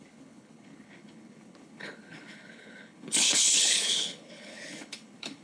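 A loud breathy hiss of a person's breath for about a second, a little past halfway, amid a few faint clicks of plastic Lego pieces being handled.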